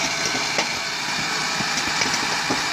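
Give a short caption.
Lonking wheel loader's diesel engine running steadily under load, with scattered knocks and cracks as its bucket pushes through a heap of cardboard boxes.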